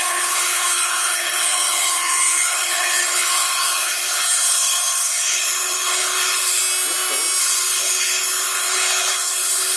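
Rotary tool on a homemade copy mill running with a steady high whine while its bit cuts a wooden lure blank, a rough hiss of wood being milled underneath; the whine steps up slightly in pitch about halfway through.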